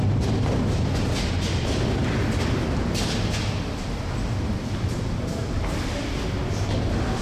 unterhalb der freitragenden wendeltreppe mit 164 gusseisernen stufen
beneath the spiral stair
the city, the country & me: october, 2008